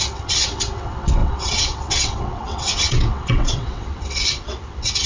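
Small kitchen knife peeling potatoes: faint, short scraping strokes at an uneven pace, some with a soft knock.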